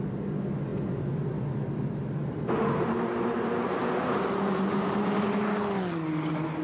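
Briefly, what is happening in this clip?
Suzuki Swift Sport's turbocharged four-cylinder engine running hard at full throttle with an upgraded turbo, heard from inside the cabin as a steady engine note.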